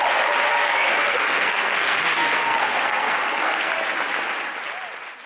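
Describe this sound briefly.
Audience applauding and cheering, with several whoops rising and falling above the clapping.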